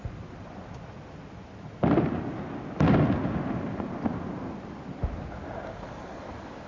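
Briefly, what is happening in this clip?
Fireworks shells bursting overhead.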